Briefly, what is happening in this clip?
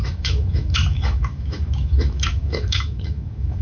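Raw cucumber being bitten and chewed: crisp crunching bites and many quick wet mouth clicks.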